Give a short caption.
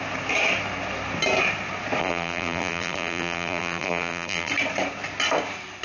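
Metal ladle stirring boiled chickpeas and pumpkin cubes in an aluminium pot, with irregular clinks and scrapes of the ladle against the pot, over a steady low hiss of the pot cooking on the stove.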